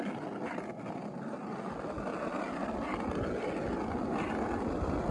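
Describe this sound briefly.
Steady rushing noise from a bicycle moving along an asphalt street: wind buffeting the microphone and tyres rolling on the road.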